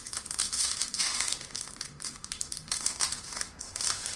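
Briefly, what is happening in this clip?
Hockey card pack wrapper being torn open and crinkled, with the cards inside being handled: faint, irregular crackling and rustling.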